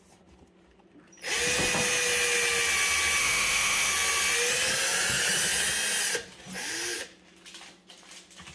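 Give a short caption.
Cordless drill with a twist bit boring two holes through a cabinet drawer front for a cup pull.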